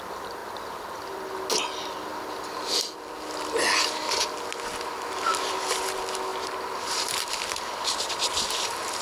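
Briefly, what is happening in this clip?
Intermittent slurps of creek water being sucked through a LifeStraw personal water filter straw, over a steady background hiss with a faint constant tone.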